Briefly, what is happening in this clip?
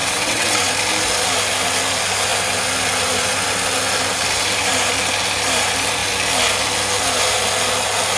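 Battery-powered electric motor and gear train of a 1950s Nomura tin toy monkey painter running steadily, a mechanical whir whose low pitch wavers up and down. It starts abruptly when the toy is switched on.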